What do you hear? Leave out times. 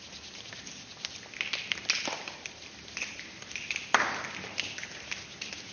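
A choir making a scattered patter of soft clicks and taps, many small sounds overlapping irregularly.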